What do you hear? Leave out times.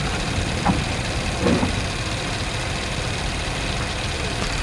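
Small narrow-gauge saddle-tank steam locomotive running slowly with a steady rumble and hiss.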